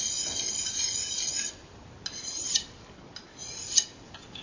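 Carbon-steel blade of a Russell Green River Works knife rasping along a fine DMT diamond hone, honing a burr off the edge. A steady run of quick strokes for about the first second and a half, then a few short separate strokes.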